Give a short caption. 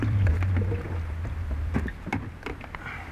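An inflated packraft loaded with a bike being pushed across pontoon decking and slid into a river.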